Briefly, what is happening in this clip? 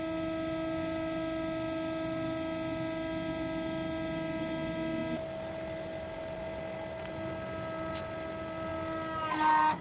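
Hydraulic press running with a steady pump hum while the ram crushes objects, with scattered sharp cracks and creaks from the objects giving way.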